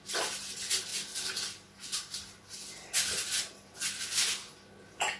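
Rubber-gloved hands working dye into wet yarn on plastic: a run of short, irregular rustles.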